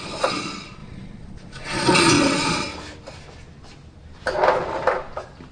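Removed metal exhaust pipe and muffler sections clanking and scraping on a concrete floor, in three bursts: at the start, about two seconds in (the loudest, with a brief metallic ring), and again about five seconds in.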